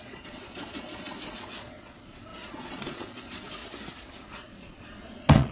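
Hot coconut oil pouring from a stainless steel jug into a filter bag, trickling and dribbling through into the container below. Near the end comes a single sharp knock as the jug is set down.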